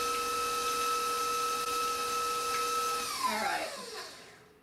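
Electric stand mixer running steadily with a whine as its beater mixes cream cheese filling in a stainless steel bowl, then switched off about three seconds in, the whine falling in pitch and dying away as the motor winds down.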